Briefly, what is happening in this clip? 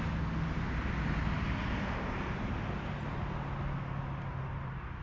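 Road traffic.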